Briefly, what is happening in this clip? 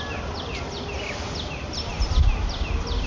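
Country chicken chicks peeping continuously.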